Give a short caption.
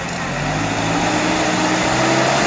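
JCB backhoe loader's diesel engine running under load, its pitch rising slightly and holding.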